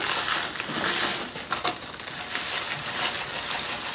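A plastic bag of shellac flakes crinkling and rustling irregularly as it is handled and tipped.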